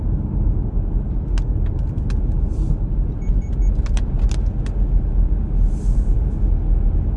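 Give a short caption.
Steady low road rumble of a car driving on wet pavement, heard from inside the cabin, with occasional light ticks.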